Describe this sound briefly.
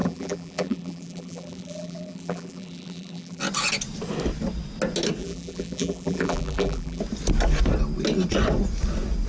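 Hands and pliers working hose clamps and rubber fuel hoses under a car: irregular clicks, knocks and rustling.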